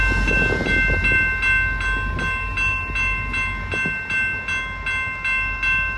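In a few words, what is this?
crossing bell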